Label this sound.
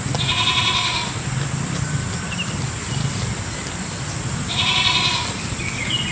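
goat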